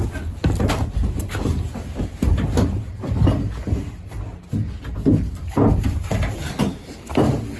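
Footsteps and knocks on the old cabin's bare wooden floorboards: an irregular run of dull thumps, roughly one every second, the loudest about five and a half seconds in, with the hollow ring of a small wooden room.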